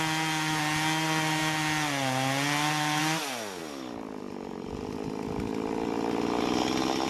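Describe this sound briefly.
Two-stroke chainsaw running at full throttle as it cuts into the trunk of a standing dead tree.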